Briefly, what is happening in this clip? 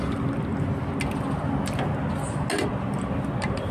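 Spatula stirring a thick chicken curry in a metal pot, scraping through the gravy and against the pot in two bouts of strokes.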